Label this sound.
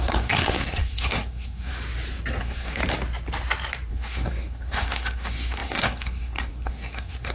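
packaging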